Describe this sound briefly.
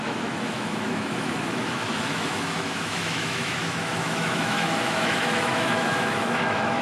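Combine harvester working a corn field: a steady engine and machinery drone with a held whine.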